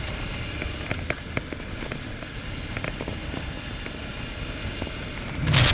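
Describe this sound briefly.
Suzuki V-Strom 650 V-twin motorcycle ridden on a gravel trail, its engine muffled under a steady crackle of gravel and rattle.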